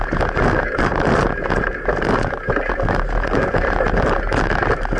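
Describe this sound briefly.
Bicycle riding noise picked up by an action camera: wind on the microphone mixed with many quick knocks and rattles from the ride over the road surface.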